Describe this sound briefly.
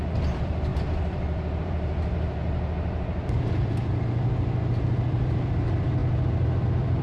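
Scania OmniCity single-deck bus heard from inside the passenger saloon while under way: a steady engine hum mixed with road noise.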